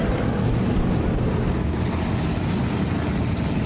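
IMCA Hobby Stock race cars' V8 engines running at low speed after the checkered flag, a faint, steady rumble with no sharp events.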